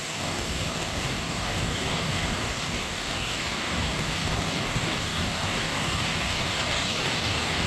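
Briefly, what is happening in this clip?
Hail and rain falling on a paved street.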